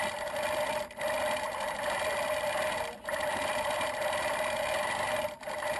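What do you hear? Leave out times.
Gammill longarm quilting machine stitching.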